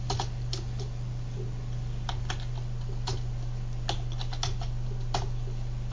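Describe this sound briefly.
Computer keyboard typing: irregular key clicks, unevenly spaced with short pauses, over a steady low electrical hum.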